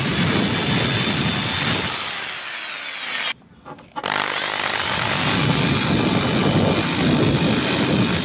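Electric rotary tool with a felt polishing bob buffing rust off a steel scissor blade: a steady high motor whine with rubbing noise. It fades and cuts out briefly about three and a half seconds in, then starts again.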